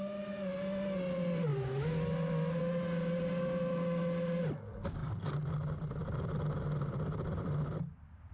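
Brushless motors and propellers of an FPV mini quadcopter on a 4S battery, whining as heard from the onboard camera. The pitch dips about one and a half seconds in, the motors cut out briefly about four and a half seconds in, then come back and stop near the end as the quad comes to rest.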